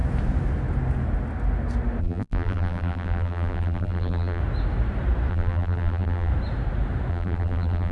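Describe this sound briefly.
Steady low outdoor background rumble.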